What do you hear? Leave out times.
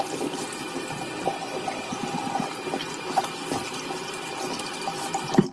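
Bathroom sink faucet running steadily into the basin.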